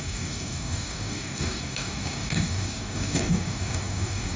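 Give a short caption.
Phone case being snapped onto a smartphone.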